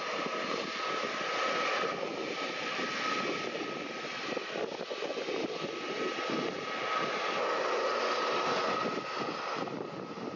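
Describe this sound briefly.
Airbus A320neo's Pratt & Whitney PW1100G geared turbofans running at taxi power as the jet rolls past: a steady jet whine with a high tone.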